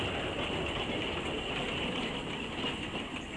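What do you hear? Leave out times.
Narrow-gauge train running on the rails.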